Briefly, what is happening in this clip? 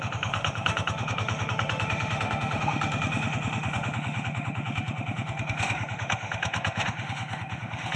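Two-wheel walking tractor's single-cylinder diesel engine chugging steadily under load as it works a wet rice paddy.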